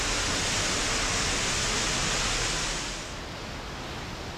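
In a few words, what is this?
waterfall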